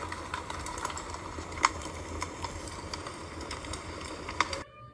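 Fire crackling: a steady hiss with irregular sharp pops and snaps, cutting off abruptly near the end.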